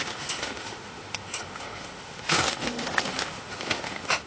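Pre-cooked fried rice crackling in a frying pan on a camping stove, with a plastic bag crinkling as more rice is shaken into the pan; a louder rustle comes about two and a half seconds in.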